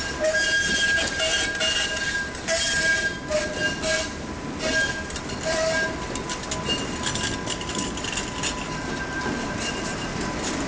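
Tatra T5C5 tram running through a curve close by, its wheels squealing on and off over the first half and clattering over the rails and points. A faint steady whine sounds throughout.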